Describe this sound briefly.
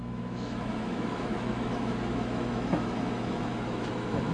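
Microwave oven starting up with a 60-watt light bulb inside.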